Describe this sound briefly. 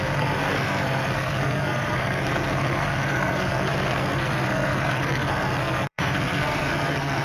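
A snowmobile engine runs loud and steady at a constant speed, very close to the microphone.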